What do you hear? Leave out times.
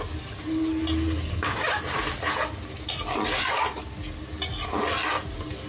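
Metal spatula scraping against the sides of an aluminium pressure cooker in repeated strokes, stirring chicken and spice masala as it fries.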